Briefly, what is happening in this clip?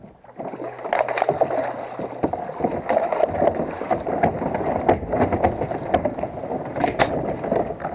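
Canoe pushing through thin ice: the ice crackles, crunches and scrapes along the hull in a dense run of small cracks.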